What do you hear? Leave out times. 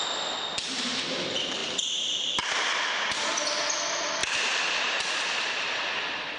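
Rubber pelota ball struck with wooden paletas and slamming off the front wall and floor in a running rally, a string of sharp cracks echoing around the indoor court, with short squeaks of shoes on the polished floor.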